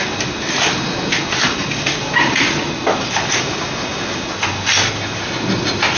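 Scattered short clinks and clicks of dishes and utensils being handled at a kitchen sink, a dozen or so at irregular intervals, over a quiet room.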